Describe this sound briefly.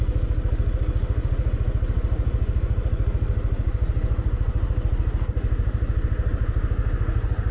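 Motorcycle engine idling steadily, a low, even, pulsing run with no revving.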